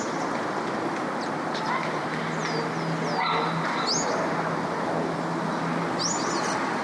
SQN 303 - Bloco F - Brasília, Brazil - AQN 303 - Bloco F - Brasília, Brazil
ambient sound in SQN 303 - Brasília, Brazil - WLD